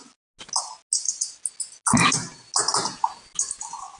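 Computer keyboard typing: a run of faint, irregular key clicks, with one heavier key thump about two seconds in.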